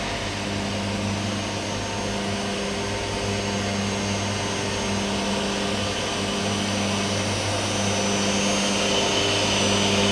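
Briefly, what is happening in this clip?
Toyosk TSDT30 CNC drilling and tapping centre running under power.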